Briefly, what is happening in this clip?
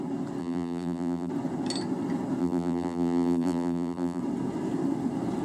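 Fast, continuous hammer blows on a chisel held upright on a steel feather blank on the anvil, cutting the feather's barbs.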